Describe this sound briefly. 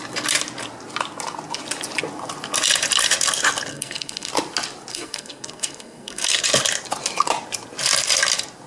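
Mame shiba eating dry kibble from a hard plastic Fun Feeder Mini slow-feeder bowl: pellets clattering and clicking against the plastic ridges as the dog noses and bites through them. It comes in spells of rapid clicking with short quieter pauses between.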